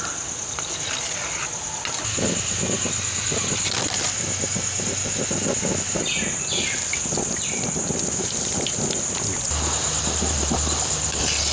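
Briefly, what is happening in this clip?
A steady high-pitched insect drone.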